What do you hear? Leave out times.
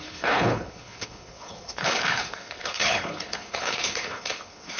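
Stainless steel kitchen bowls and utensils clinking and knocking irregularly against each other and the countertop.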